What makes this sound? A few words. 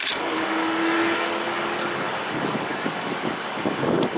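camera shutter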